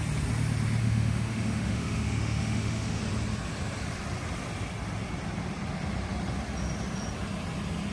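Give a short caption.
Street traffic: a steady rumble of vehicles running and passing.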